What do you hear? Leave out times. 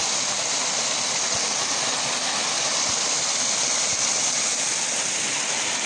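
Mountain stream water cascading over rocks in small falls into a pool, a steady rushing.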